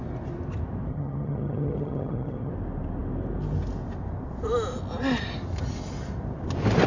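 Car engine and cabin rumble, low and steady, heard inside the car as it is slowly parallel parked. Brief vocal sounds come about four and a half seconds in, and a short loud rush of noise comes near the end.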